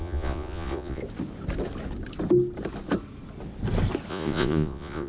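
Several sharp clunks and knocks of a bow-mounted electric trolling motor being handled and lowered on an aluminium boat's deck, over a low rumble of wind and water against the hull.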